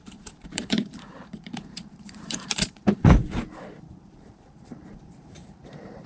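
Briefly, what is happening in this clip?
Screwdriver and hand work on a vintage electric motor: scattered clicks, scrapes and metallic knocks of the tool against the motor housing and loose parts.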